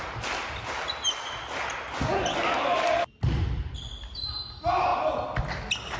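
Table tennis rally: the plastic ball clicking off the bats and the table in quick alternation, with a short break about halfway through before the clicks start again. A murmur of voices from the hall runs underneath.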